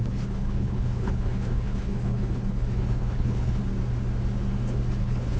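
Steady low hum of room machinery or electrical equipment, with a few faint light ticks scattered through it.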